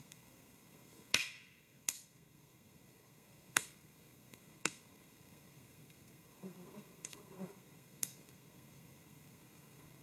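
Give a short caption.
Wood campfire crackling, with about five sharp pops spread through.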